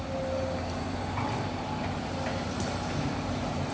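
Diesel engine of a tracked hydraulic excavator running steadily at low revs, a constant low drone.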